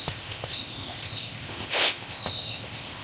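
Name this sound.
sprayer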